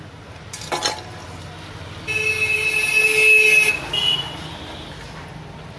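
A vehicle horn sounds for about a second and a half, starting about two seconds in, over a steady low hum. A single sharp click comes about half a second in.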